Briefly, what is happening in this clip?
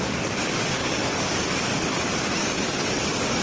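The Penna River in high flood, its water rushing in a loud, steady roar.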